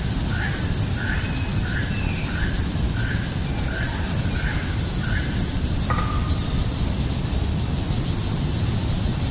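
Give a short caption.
Tropical rainforest ambience: a steady high-pitched insect drone under bird calls.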